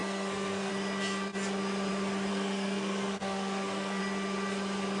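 Benchtop thickness planer running, its motor giving a loud, even drone with a steady hum, as a pine board is planed.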